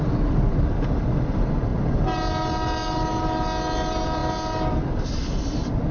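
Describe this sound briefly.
Diesel locomotives running past with a steady rumble.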